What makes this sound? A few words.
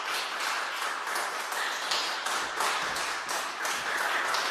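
applause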